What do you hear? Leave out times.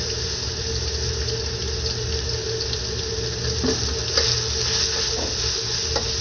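Wok cooking at a high-flame gas burner: a steady low roar under sizzling and stirring.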